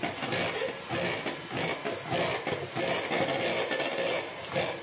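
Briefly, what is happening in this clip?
Electric hand mixer running steadily at speed, its beaters knocking against the bowl as it whips egg whites and sugar to stiff meringue peaks.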